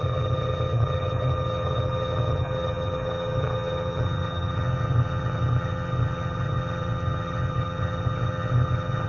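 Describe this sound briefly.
Genie Model 1024 Pro garage door opener motor running unloaded on its up travel, with no chain or rail fitted.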